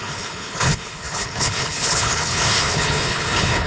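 Cutting torch hissing as it heats and cuts through the wheel bearing on a Jeep Wrangler axle shaft. There is a sharp pop about a second in and a few smaller crackles, and the hiss grows stronger from about two seconds in.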